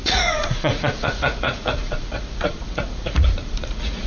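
A man's short, rhythmic chuckle, a quick run of breathy laugh pulses that fades out, followed by a single dull thump about three seconds in.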